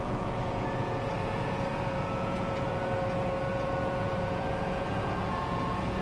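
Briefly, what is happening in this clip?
John Deere 8R tractor's diesel engine running steadily, heard from inside the cab, with a low rumble and a steady mechanical whine that shifts slightly in pitch as the tractor backs slowly toward the implement to hitch it.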